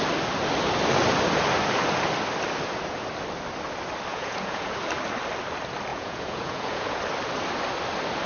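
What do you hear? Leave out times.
Ocean surf washing in.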